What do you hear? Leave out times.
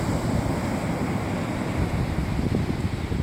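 Ocean surf breaking and washing up a sandy beach, with wind buffeting the microphone.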